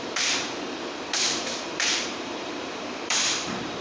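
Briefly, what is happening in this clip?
Motor-driven aluminium stage turntable with a plywood deck, rotating on its wheels and giving off sharp creaking snaps, about six at irregular intervals. The creak is a fault that the crew has not traced: tightening the bolts between the pie-shaped sections and lifting the wood have not cured it.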